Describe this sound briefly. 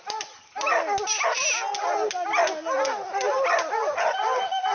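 A pack of bear hounds baying together at a tree, many voices overlapping without a break: the tree bark that signals they have the bear treed.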